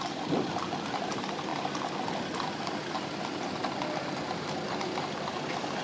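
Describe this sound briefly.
Horses' hooves clip-clopping on a tarmac road as a mounted procession walks past, many overlapping hoofbeats.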